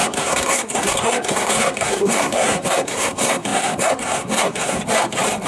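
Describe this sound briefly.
Handsaw cutting through a timber decking board in quick, even back-and-forth strokes.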